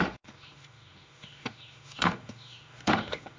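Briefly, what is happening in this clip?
Cleaver chopping raw chicken on a wooden chopping block.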